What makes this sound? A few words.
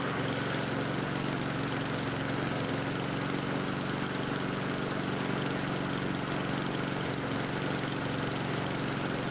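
lawnmower engine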